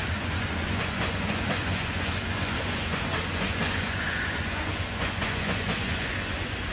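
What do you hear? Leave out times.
A lashup of BNSF diesel-electric locomotives pulls a departing freight train past, their engines giving a deep, steady drone.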